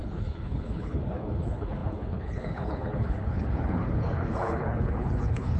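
Outdoor park ambience: a steady low rumble with faint, scattered bird chirps, and a brief distant cry about four and a half seconds in.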